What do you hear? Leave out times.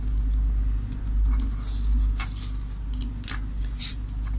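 Small hand tools clicking and scraping against the plastic housing and parts of a Microsoft LifeCam Cinema webcam as it is taken apart. Scattered sharp clicks.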